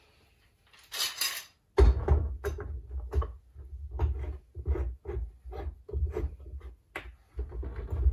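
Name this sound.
bar clamps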